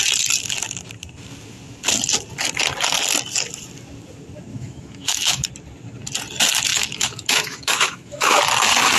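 A plastic treat packet crinkling in repeated bursts with short pauses as it is shaken, then grabbed and held in a puppy's mouth.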